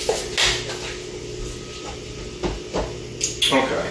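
A few light knocks and clicks, the sharpest about half a second in, over a faint steady hum, with a short spoken "okay" at the very end.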